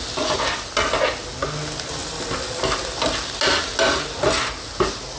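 Spatula stirring and scraping diced onion and red pepper around a nonstick frying pan in irregular strokes, the vegetables sizzling as they fry.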